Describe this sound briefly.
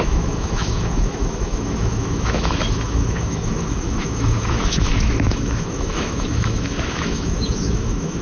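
Steady, high-pitched chorus of insects chirring, with a few scattered soft clicks and rustles.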